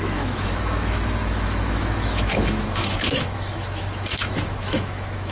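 A piece of OSB board being lifted out of a steel cradle frame, knocking and scraping against the metal several times, the loudest clatters around the middle, over a steady low rumble.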